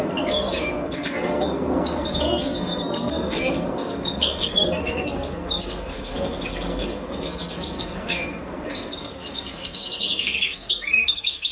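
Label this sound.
goldfinch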